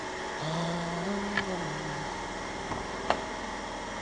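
Steady workshop background hum. A brief low hummed voice rises and falls in the first couple of seconds, then come a light click and a sharper click about three seconds in, as a car door is handled.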